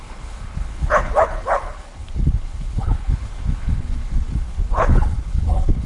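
Whippet giving short, high-pitched barks: three quick ones about a second in and another about five seconds in, aroused by a squirrel it cannot reach. A low rumble on the microphone runs under the later part.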